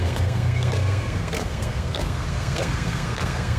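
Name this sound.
footsteps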